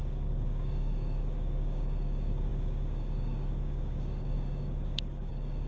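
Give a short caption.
Double-decker bus engine idling steadily while the bus stands in traffic.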